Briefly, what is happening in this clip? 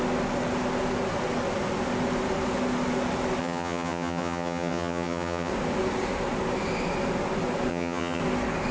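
Kruger commercial exhaust fan running steadily: a loud, even rush of air over a steady hum of several low tones.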